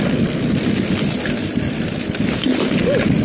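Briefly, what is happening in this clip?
Mountain bike rolling fast over a dirt singletrack: steady rumble of the tyres on the trail and rattle of the bike, with wind noise on the microphone and a few sharp knocks as it hits bumps.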